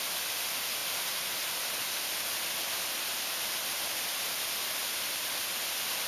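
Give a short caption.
Waterfall in high flow, whitewater cascading over granite ledges and boulders: a loud, steady rush of water that does not change.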